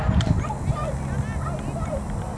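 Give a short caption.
Indistinct voices talking at a distance.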